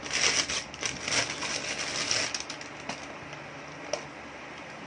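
Clear plastic wrapping crinkling and rustling in quick irregular bursts as it is pulled off a plastic container, easing off after about two and a half seconds. A couple of light clicks follow.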